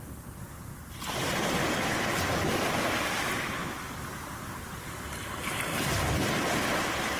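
Ocean surf washing over a rocky shore: a steady wash that swells sharply about a second in and surges again later.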